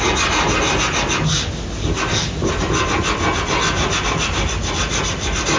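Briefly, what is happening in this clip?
Pastel pencil drawing on PastelMat paper: a faint, dry scratching of many small strokes, pausing briefly a few times.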